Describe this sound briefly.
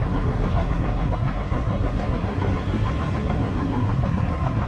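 Motorcycle engine running at riding speed under steady road and wind noise.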